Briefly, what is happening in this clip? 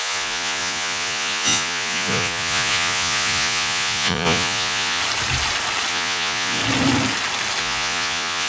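Marinated chicken pieces sizzling steadily in a frying pan as they are stirred, with a few knocks of the stirring utensil against the pan.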